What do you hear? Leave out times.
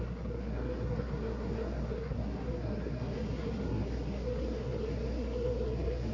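Vaporetto waterbus engine running under way.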